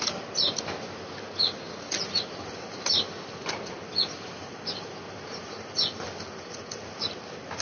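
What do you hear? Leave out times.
Paper rustling and crinkling in short, irregular crackles as fringed green paper is handled and wrapped around a white paper cone.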